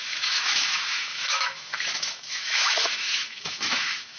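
Fabric rustling in short irregular swells as camping gear is handled, with one sharp click about one and a half seconds in.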